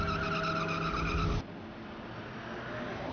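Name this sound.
car tyres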